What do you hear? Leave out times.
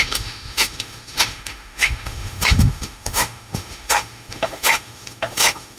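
Footsteps.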